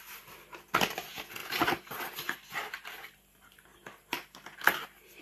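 Folding cardboard carton being opened by hand: irregular rustling and scraping of paperboard flaps, with a couple of sharp clicks near the end.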